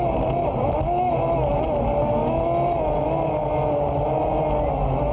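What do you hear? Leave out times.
Polaris RZR 800 side-by-side's twin-cylinder engine running under way, its pitch rising and falling with the throttle.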